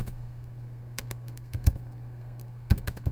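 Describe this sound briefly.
Typing on a computer keyboard: bursts of key clicks with short pauses between words, over a steady low hum.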